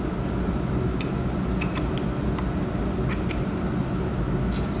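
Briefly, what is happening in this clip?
Steady low mechanical hum of running machinery, like a fan or cooling unit.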